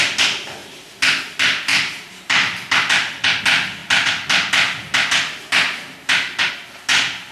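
Chalk writing on a blackboard: an uneven run of sharp taps, each trailing into a brief scratch, about two or three a second.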